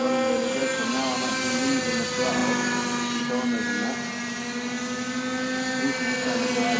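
Steady whine of a radio-controlled model rotorcraft flying overhead, one pitched hum with many overtones that wavers slightly in pitch. It grows louder about half a second in.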